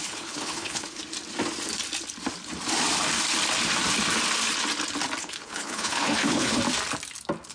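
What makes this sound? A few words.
running water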